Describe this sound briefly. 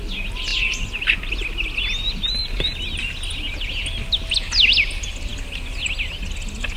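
Songbirds singing.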